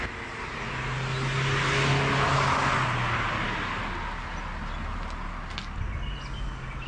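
A car passing on the road: its tyre and engine noise swells to a peak about two and a half seconds in, then fades, leaving a low steady hum of traffic.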